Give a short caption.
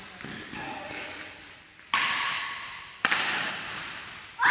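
Badminton rally in a large hall.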